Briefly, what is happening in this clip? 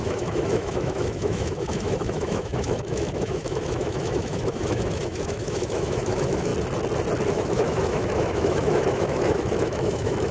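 Boeing Stearman biplane's radial engine and propeller running steadily, heard from the open cockpit as the plane taxis.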